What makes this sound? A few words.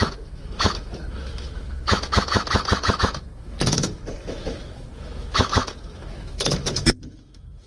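airsoft gun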